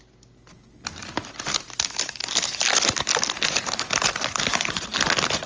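Wax paper wrapper of a 1986 Topps baseball card pack being torn open and crinkled by hand. It is a dense run of crackles that starts about a second in and goes on.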